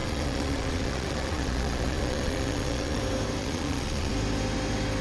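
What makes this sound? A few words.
diesel engine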